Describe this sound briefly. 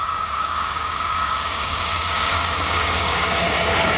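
Locomotive-hauled intermodal freight train carrying truck trailers approaching along the line, its rumble growing steadily louder.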